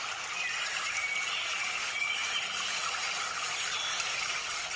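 Shallow stream water flowing, a steady rushing hiss, with a few short high chirps about one to two seconds in.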